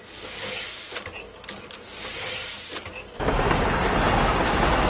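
Newspaper printing press running, a mechanical clatter with light clicks. About three seconds in it gives way to a louder, steady rumbling noise.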